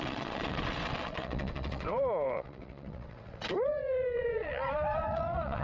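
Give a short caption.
Wild mouse roller coaster car climbing its lift hill with a steady mechanical rattle and a run of clicks as it nears the top.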